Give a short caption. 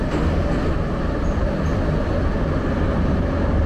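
St. Petersburg metro train running between stations, heard from inside the carriage: a steady, loud rumble of wheels on rails that never lets up.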